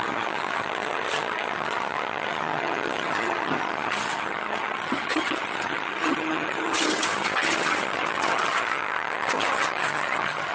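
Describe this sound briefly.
Steady outdoor background noise, with scattered short clicks and knocks as equipment and fittings at the back of a van are handled.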